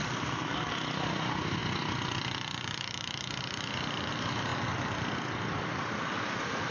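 Steady road traffic noise, motor vehicles running past, with no sudden events.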